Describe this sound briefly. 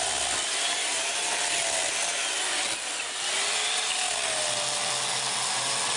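Corded electric chainsaw cutting and smoothing myrtlewood. Its motor whine dips and recovers again and again as the bar is pressed into the wood and eased off.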